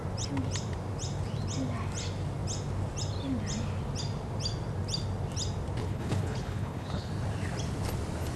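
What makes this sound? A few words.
chirping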